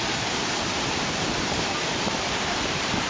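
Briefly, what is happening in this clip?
Heavy ocean surf breaking and washing up a sandy beach: a steady, loud rushing.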